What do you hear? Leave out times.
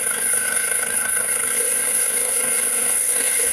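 Slitting saw spinning on a mill spindle and cutting a slot into a small stainless steel pen part: a loud, steady, ringing metallic whine made of many tones.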